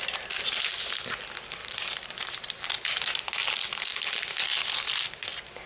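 Clear plastic bag crinkling and rustling in a dense, irregular crackle as hands work beaded trim out of it.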